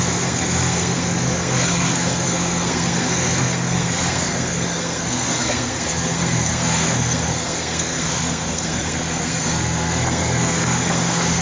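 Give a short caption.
Engine of a large vehicle running as it drives, heard from inside the cab over road noise: a low, steady drone whose pitch shifts and briefly falls away several times.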